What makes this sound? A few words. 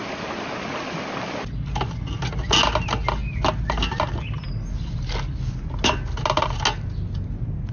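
food dropping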